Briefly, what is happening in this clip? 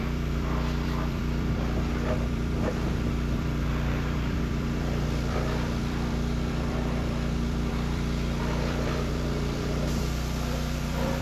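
Gas pressure washer engine running steadily with the hiss of its water spray.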